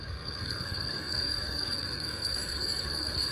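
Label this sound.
insect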